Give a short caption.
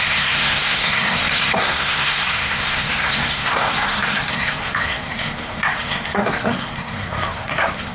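Hot soybean oil sizzling in a frying pan as fried cabbage-leaf parcels of pangas fish are lifted out with a steel spatula, with a few sharp clicks and scrapes of the spatula on the pan and plate.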